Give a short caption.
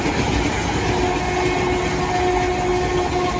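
A train passing with its wheels rumbling and clattering on the rails.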